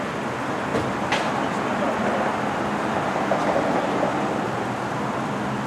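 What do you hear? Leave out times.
Steady road-traffic and vehicle noise.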